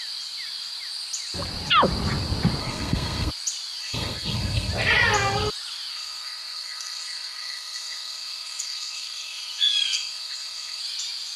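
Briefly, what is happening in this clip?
Wildlife ambience: a steady high-pitched chorus of calling creatures, with scattered bird calls and chirps.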